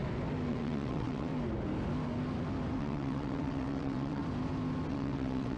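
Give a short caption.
Dirt late model race car's V8 engine at racing speed, heard from inside the cockpit.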